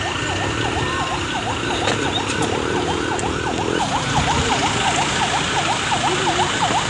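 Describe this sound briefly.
Vehicle siren on a rapid yelp.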